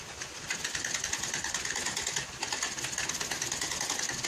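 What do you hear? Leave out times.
Wire whisk clicking rapidly against the sides of a bowl as butter and condensed milk are creamed by hand for buttercream.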